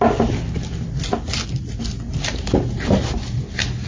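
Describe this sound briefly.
Cloth of a 12-inch action figure's fatigue shirt and undershirt rustling and rubbing as the figure is being dressed.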